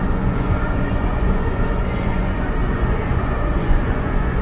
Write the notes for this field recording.
Vormittägliche Ruhe am Meeting-Point in der Gartenstrasse / Seniorenstift